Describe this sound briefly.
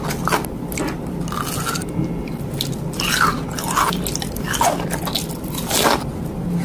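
Close-miked biting and chewing of sugar-crusted, gem-shaped crystal candy.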